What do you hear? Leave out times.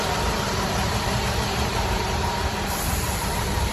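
Diesel railcar train's engines running steadily in a low rumble as the train rolls slowly past and comes to a stand.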